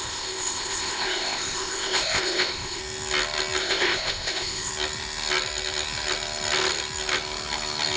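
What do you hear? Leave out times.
Stock spindle motor of a hobby desktop CNC mill whining steadily while a 3 mm end mill cuts into iron.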